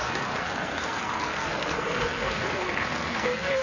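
Studio audience applauding, with a voice coming in near the end.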